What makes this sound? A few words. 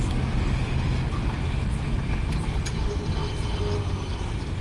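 freight train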